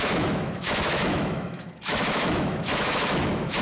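Rapid automatic gunfire in four bursts of a little under a second each, one after another with short breaks between them.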